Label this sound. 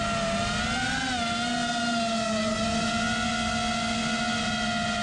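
drone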